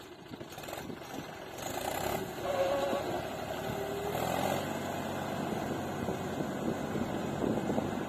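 Tractor engine running, getting louder about one and a half seconds in and then holding a steady hum.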